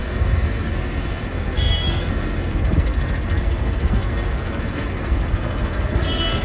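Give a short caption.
Bus cabin noise while driving: a steady, loud low rumble of engine and road.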